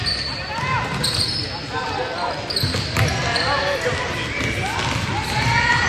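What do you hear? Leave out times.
Basketball game on a hardwood gym floor: the ball bouncing as it is dribbled, mixed with players' and spectators' voices calling out.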